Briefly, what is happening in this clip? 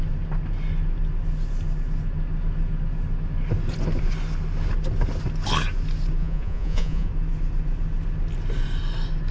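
Off-road 4x4 driving over a rough mountain trail: a steady low engine and drivetrain rumble with frequent knocks and rattles.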